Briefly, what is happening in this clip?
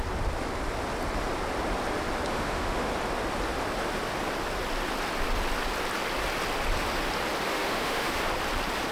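Wind blowing steadily with a low rumbling buffet on the microphone.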